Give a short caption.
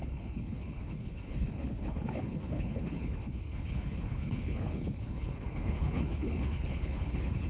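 Container wagons of a TasRail freight train rolling past: a steady, loud rumble of steel wheels on the rails, broken by irregular knocks and clatter.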